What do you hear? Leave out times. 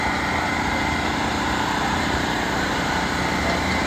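Sports car engines idling steadily, an even low drone with no revving.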